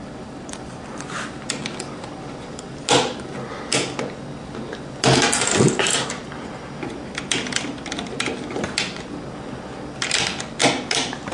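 Plastic Lego pieces clicking and knocking as a half-built Lego model car is handled and pieces are pressed onto it. There are scattered sharp clicks, with the loudest about halfway through followed by a brief clatter, and a quick run of clicks near the end.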